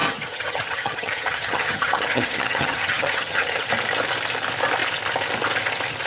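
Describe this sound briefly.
Food frying in hot oil in a pan: a steady crackling sizzle full of fine pops.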